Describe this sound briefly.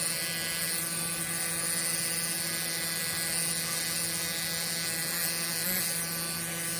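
Pneumatic air pen (air scribe) buzzing steadily as its tip chips rock away from around an ammonite, with a high hiss over it.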